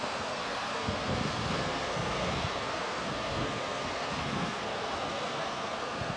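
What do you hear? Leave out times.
Ocean surf breaking on a sandy beach, a steady wash of waves.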